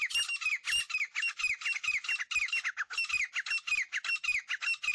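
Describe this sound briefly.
Female grey francolin calling: three separate sharp notes.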